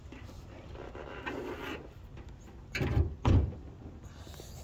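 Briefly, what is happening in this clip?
A car's hood being shut.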